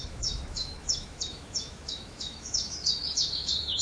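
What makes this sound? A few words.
bird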